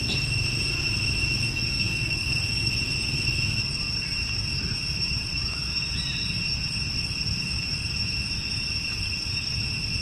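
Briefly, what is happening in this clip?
Steady, unbroken high-pitched drone of insects, over a low rumble.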